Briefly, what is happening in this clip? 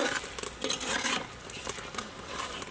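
Metal utensil clicking and scraping against an aluminium pot as fish steaks are laid into the braising sauce.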